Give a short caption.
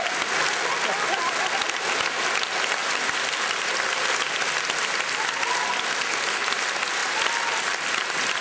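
Large concert audience applauding steadily.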